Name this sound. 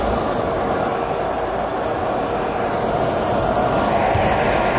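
hair dryer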